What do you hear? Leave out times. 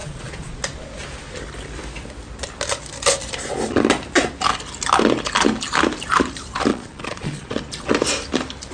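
A block of ice in a clear plastic bag being squeezed and broken by hand.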